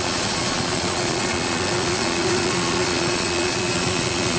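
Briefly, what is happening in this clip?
Laboratory extrusion line for blown film and pelletizing, running with a steady blower-like rush.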